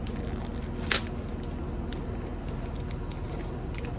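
Clear plastic snack wrapper crinkling as it is pulled open by hand, with one sharp crackle about a second in and a few faint ticks after.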